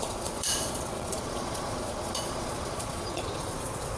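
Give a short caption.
Crispy tofu cubes sizzling quietly in a hot nonstick frying pan as thick peanut sauce is scraped in from a bowl, with a handful of sharp clicks and taps scattered through.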